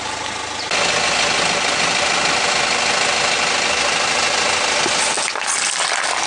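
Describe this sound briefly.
A car's engine idling while its tyre rolls over plastic toys, with bursts of cracking and crunching plastic as they break.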